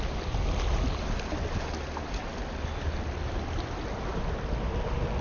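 Fast, shallow river riffle rushing and splashing close to the microphone, a steady loud wash of moving water.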